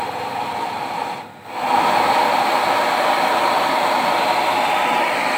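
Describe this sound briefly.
Gas stove burner under a wok of heating cooking oil, running with a steady rushing noise.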